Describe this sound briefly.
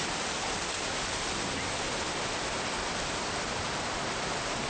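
River rapids rushing in a steady, even hiss of whitewater.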